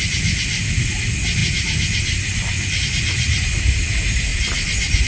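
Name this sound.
insects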